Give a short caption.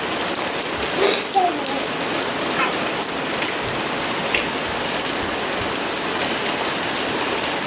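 Steady rain falling on a wooden deck and lawn: an even, unbroken hiss.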